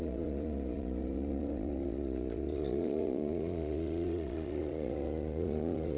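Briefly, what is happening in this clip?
Sport motorcycle's engine through a Yakuza aftermarket exhaust, being revved in several sharp blips, steady between them.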